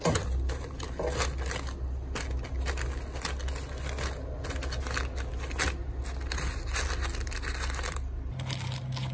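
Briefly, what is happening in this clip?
Metal kitchen tongs and a basting brush working over coated pork pieces on a parchment liner in an air fryer basket.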